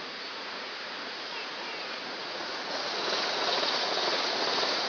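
Rushing, lapping water close to a microphone at the waterline, getting louder about three seconds in.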